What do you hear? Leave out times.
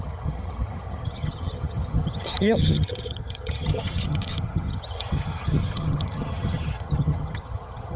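Wind buffeting the microphone in a low, gusting rumble that rises and falls.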